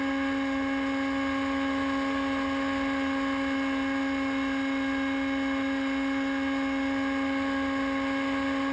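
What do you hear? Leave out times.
Electric motor and propeller of a Hawk Sky RC plane, picked up by its onboard camera, running as a steady whine.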